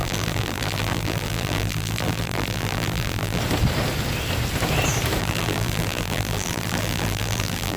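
Steady rain falling, an even hiss with scattered sharp drop hits.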